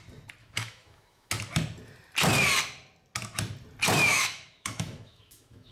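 Hitachi/HiKOKI NR1890DBCL 18 V brushless cordless framing nailer firing framing nails into hard red gum in single-fire mode. There are several shots about a second or so apart, each a sharp bang with a short ringing, falling whine as it dies away.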